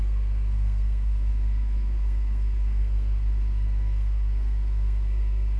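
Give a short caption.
Steady low electrical hum with a few faint, even tones above it and light hiss: the background noise of the voice-over recording, with no speech.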